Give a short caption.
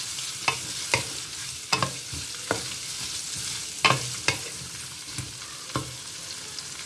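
Ginger slices frying in hot oil in a metal wok, a steady sizzle, with a wooden spatula stirring and knocking sharply against the pan many times.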